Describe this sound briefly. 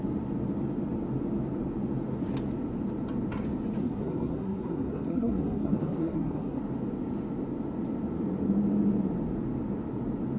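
A car being driven slowly, heard from inside the cabin: a steady low rumble of engine and tyres on the road.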